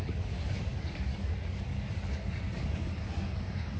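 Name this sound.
freight train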